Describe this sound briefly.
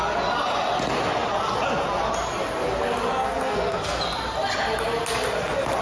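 Celluloid-type table tennis ball clicking off bats and the table in a rally, a few sharp clicks at irregular spacing. Steady chatter of voices fills the hall.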